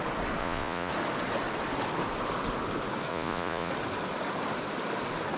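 Stream water rushing steadily over a shallow riffle of rocks and boulders.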